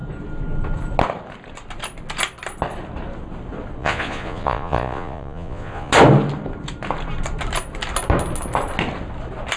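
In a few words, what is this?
rifle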